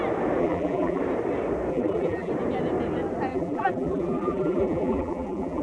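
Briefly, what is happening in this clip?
Busy crowd chatter over a steady din.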